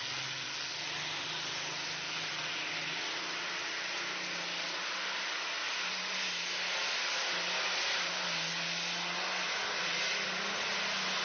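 Multi-engine supercharged modified pulling tractor running at full throttle under load on a pull: a loud, steady engine drone whose pitch creeps up partway through.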